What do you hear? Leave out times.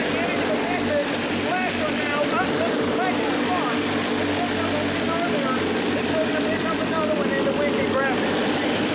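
Several small racing kart engines running at speed together, their pitch rising and falling steadily as the karts lap.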